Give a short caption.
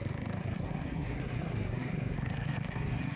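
Linhai quad bike (ATV) engine running as it drives over the sand.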